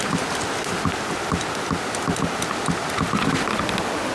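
Campfire crackling: faint, irregular pops and ticks, a few a second, with a quick cluster of them about three and a half seconds in.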